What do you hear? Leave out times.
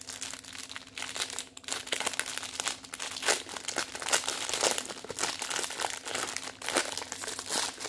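Plastic packaging crinkling and rustling in irregular bursts as a strip of small bagged diamond painting drills is handled and unrolled. A faint steady hum runs underneath.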